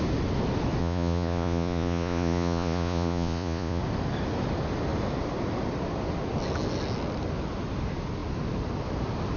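Rough sea surf breaking and washing over shore rocks, with strong wind buffeting the microphone in a steady low rumble. A short hiss rises over it about six and a half seconds in.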